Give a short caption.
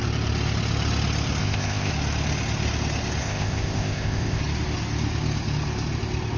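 Antique farm tractor engines running steadily as a parade of tractors drives past.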